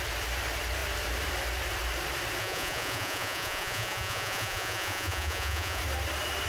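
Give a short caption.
Water pouring steadily from a row of wall-mounted cascade spouts and splashing into a swimming pool, heard as a steady hiss.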